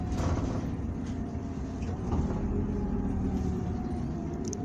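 Running sound from inside a 2019 Isuzu Erga city bus (2DG-LV290N2) under way: the steady drone of its four-cylinder diesel engine and drivetrain. The pitch climbs a little about two seconds in and eases off near the end.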